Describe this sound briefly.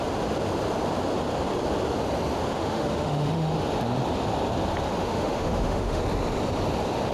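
Steady rush of a fast-flowing creek running over rocks and through riffles.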